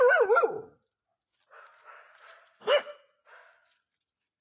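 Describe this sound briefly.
A dog barking: a sharp bark.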